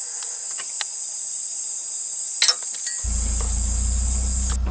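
Crickets chirping steadily at night, with a few light clicks of tools on the bolts. A little over three seconds in, a steady low engine hum cuts in abruptly and the chirping fades out.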